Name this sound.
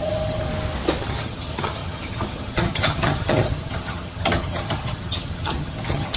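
doorbell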